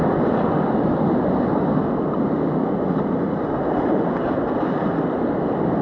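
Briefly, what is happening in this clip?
Whitewater rapids rushing around a kayak, heard through an action camera's microphone with wind noise on it. The rushing changes its character abruptly several times.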